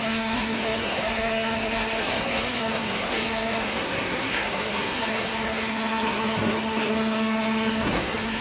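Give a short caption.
Hydraulic horizontal waste-paper baler running: a steady hum from its pump and motor over a constant machine noise.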